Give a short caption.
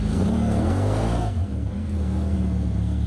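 2019 Honda Talon 1000R side-by-side's parallel-twin engine running through an Evolution Powersports slip-on exhaust on a trail ride.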